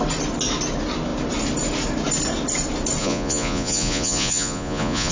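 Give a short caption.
Eating at a table: forks clicking and scraping on plates and chewing close to the microphone, in many short irregular clicks.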